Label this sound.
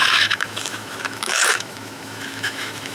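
power tool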